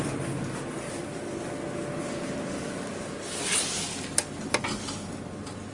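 Elevator down call button pressed: two sharp clicks about a third of a second apart, just after a brief rustle, over a steady low hum.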